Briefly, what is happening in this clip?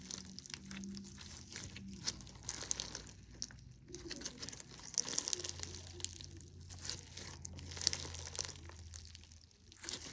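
Clear crunchy slime packed with plastic perler beads being pressed, squeezed and stretched by hand: a dense, irregular crackling and crunching as the beads click and shift in the slime.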